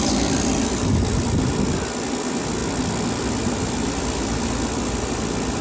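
Steady low mechanical rumble of an HVAC unit's motor running, with a couple of handling knocks about a second in; it eases to a quieter steady hum about two seconds in.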